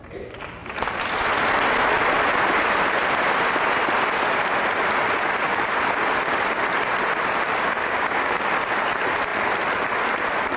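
Audience applauding: loud, steady clapping that swells in about half a second in.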